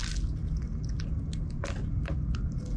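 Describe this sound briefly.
Eurasian tree sparrows pecking at mixed seed in plastic trays: irregular sharp taps of beaks on the tray and seeds cracking, sometimes in quick runs, over a low steady background hum.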